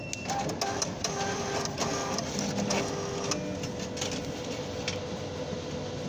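Foil Pokémon booster-pack wrapper crinkling and tearing as it is opened and handled, rapid crackles that thin out about five seconds in, over a steady hum.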